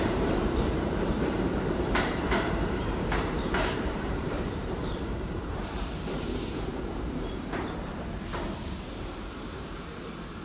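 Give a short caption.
Subway train passing through the station.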